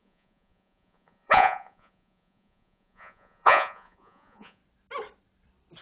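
Australian Shepherd puppy barking: two loud, sharp barks about two seconds apart, a brief wavering whine, then two softer barks near the end.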